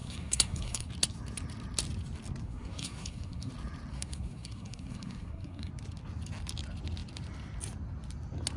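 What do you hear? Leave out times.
Small metallic clicks and rattles of a flathead screwdriver turning the screw of a hose clamp on a fuel pump's hose, tightening it on a new fuel pump sending unit, with light handling of the metal assembly. Scattered irregular ticks, a couple of them sharper.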